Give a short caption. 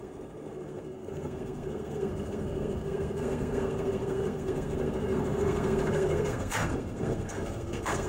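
Locomotive turntable's drive running with a steady hum as the bridge turns.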